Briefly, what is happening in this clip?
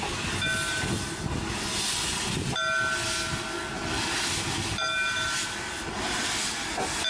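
Small 0-4-0T saddle-tank steam locomotive working slowly, exhaust steam hissing from its cylinders in repeated puffs.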